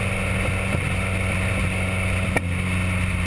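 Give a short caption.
Honda B16A four-cylinder VTEC engine heard right beside its side-exit custom exhaust (4-1 header, test pipe, resonator and SLP Loudmouth muffler) while the CRX drives. The note holds steady.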